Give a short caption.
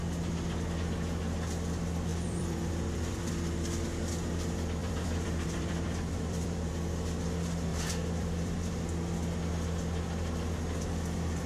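New Holland grape harvester running steadily as it works along the vine row, a constant, even engine-and-machinery drone heard from inside the cab.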